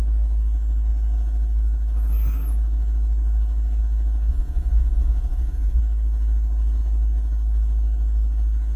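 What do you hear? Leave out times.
Steady low hum and rumble of background noise, with a few faint steady tones above it.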